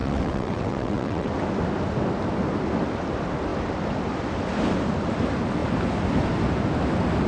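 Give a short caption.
Ocean surf breaking and washing over rocks below a sea cliff.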